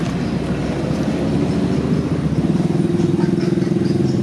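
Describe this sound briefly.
A motor vehicle's engine hums steadily.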